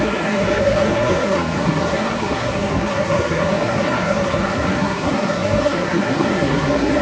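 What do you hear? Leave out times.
Electric inflation blower of a bounce house running steadily: an even fan noise with one constant hum held throughout.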